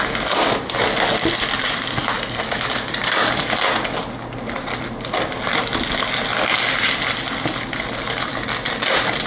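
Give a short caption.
Trading cards in plastic sleeves being handled and sorted on a table.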